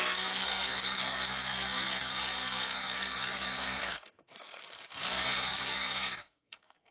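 Cordless electric ratchet spinning an 11 mm nut off an intake-manifold stud through a long extension and magnetic socket: a steady motor whine for about four and a half seconds, a short break, then a second run of just over a second.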